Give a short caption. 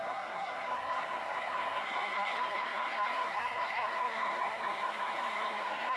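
Several sound-equipped HO-scale EMD road-switcher diesels running together, their onboard speakers giving a steady diesel engine drone over motor and wheel noise. It grows gradually louder as the locomotives approach.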